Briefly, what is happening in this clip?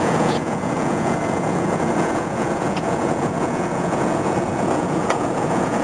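Cabin noise of a 1971 VW Beetle converted to an 84-volt electric drive on the move. Tyre and wind noise run steadily, with a faint whine from the electric motor and gearbox and no engine sound.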